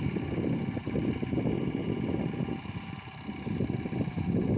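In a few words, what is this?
reaper engine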